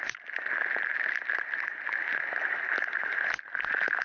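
Heavy rain and pea-sized hail: a steady hiss of rain with many irregular sharp clicks of hailstones striking the steps and surfaces close by.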